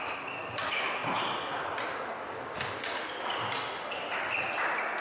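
Badminton rally: sharp racket strikes on the shuttlecock about once a second, with short high squeaks from shoes on the court floor, over the general noise of a busy sports hall.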